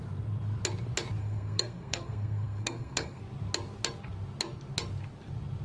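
Socket ratchet clicking as it runs down the bolts of a lightweight flywheel: a series of sharp metallic clicks, roughly two or three a second, each with a short ring.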